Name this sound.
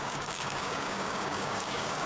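paper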